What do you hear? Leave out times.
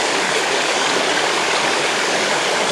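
Creek water flowing: a steady, even rush of running water.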